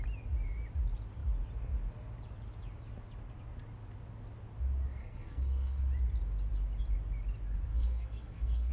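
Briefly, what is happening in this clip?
Wind gusting on the microphone in uneven bursts of low rumble.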